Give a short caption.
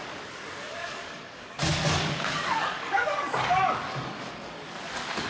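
Ice hockey game play in a rink: repeated thuds and slams of pucks and players against the boards and sticks on the puck.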